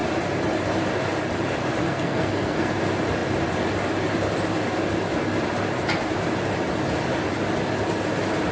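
Steady machine hum over a pan of chicken livers in spice paste cooking down as they are stirred, with one short click about five and a half seconds in.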